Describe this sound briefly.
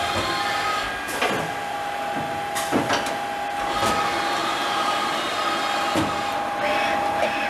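Haas SL-30 CNC lathe running under power, its gearbox-driven spindle spinning the chuck with a steady whine.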